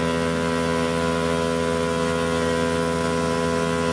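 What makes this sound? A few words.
motorcycle engine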